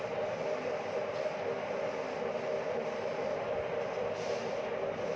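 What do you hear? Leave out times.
Steady mechanical hum of a running machine in the room: a constant drone with a couple of steady tones, unchanging throughout.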